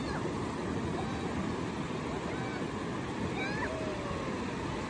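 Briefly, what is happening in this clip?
Sea surf: waves breaking and washing up over the sand in a steady rush, with a few faint short high calls above it.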